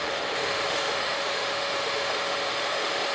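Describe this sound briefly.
2008 Dyson DC25 Animal upright vacuum cleaner running steadily: an even rush of air with a steady high whine.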